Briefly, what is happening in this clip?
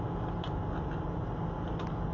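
Steady mechanical hum of a 30-ton rooftop HVAC unit running.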